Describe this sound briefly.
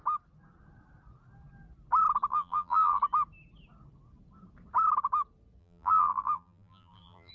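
Zebra dove cooing.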